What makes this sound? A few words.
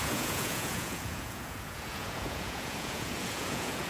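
ocean waves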